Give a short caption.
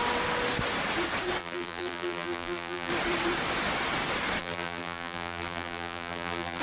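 Trackside outdoor ambience.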